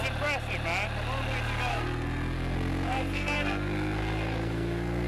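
Motorcycle engine running steadily; from a little over one and a half seconds in, its note rises slowly and evenly as the revs climb.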